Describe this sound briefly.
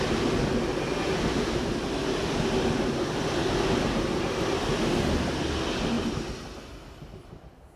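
Train approaching and passing at speed.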